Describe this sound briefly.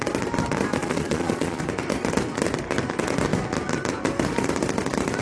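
Fireworks display: many aerial shells bursting at once in a rapid, near-continuous string of bangs and crackles.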